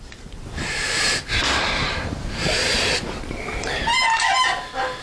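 Thin tin-plate sheet being bent by hand around a cylindrical form, rattling and clanking, with a short wavering tone about three and a half seconds in.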